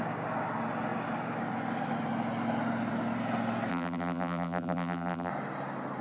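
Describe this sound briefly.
Highway traffic.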